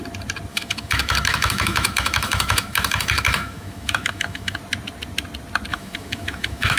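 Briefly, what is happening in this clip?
Keys of a KBD75 mechanical keyboard with Gateron brown switches, mainly the spacebar, being pressed rapidly and over and over in runs of clicks with short pauses between them. The stabilizers have been lubed with grease to quiet their rattle.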